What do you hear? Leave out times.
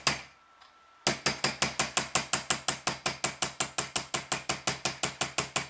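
Hammer striking a steel dapping punch into folded copper sheet clamped in a bench vise (air chasing), as the punch sharpens the walls of the dents.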